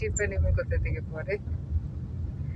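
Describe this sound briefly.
Car driving, heard inside the cabin as a steady low rumble of engine and road.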